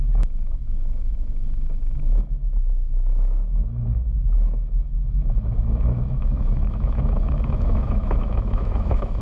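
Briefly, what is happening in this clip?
Arctic Cat Wildcat Sport 700 side-by-side engine running while driving up a creek bed, heard from a camera on the hood, with wind on the microphone.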